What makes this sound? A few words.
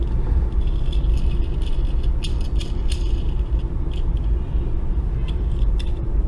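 toy car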